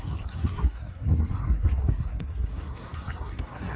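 Wind buffeting a moving phone microphone on a bicycle ride, heard as a low, uneven rumble, with a brief faint rising-and-falling tone about halfway.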